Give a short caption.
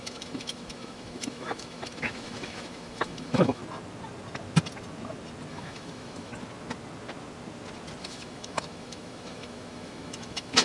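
Steel bicycle spokes clicking and clinking against each other and the rim as a wheel is laced by hand: scattered sharp clicks.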